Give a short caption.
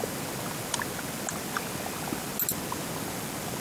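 About a dozen sharp clicks scattered irregularly over a faint hiss, several of them in quick pairs.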